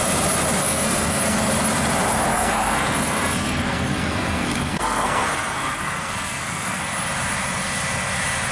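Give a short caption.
Claas Lexion 7500 Terra-Trac combine harvester running under load while cutting barley.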